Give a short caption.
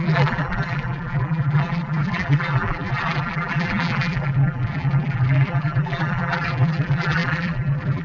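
Hydraulic excavator demolishing a building: its diesel engine holds a steady low hum while wood and debris crunch and clatter in irregular bursts.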